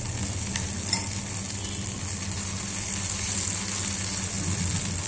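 Egg and chopped vegetable mixture sizzling steadily in hot coconut oil in a frying pan as it is spooned in and spreads out. A couple of faint clicks come about half a second in.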